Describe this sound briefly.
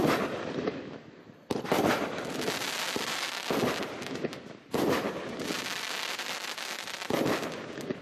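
Multi-shot consumer firework cake, EK66079 'Earthquake Shake', firing.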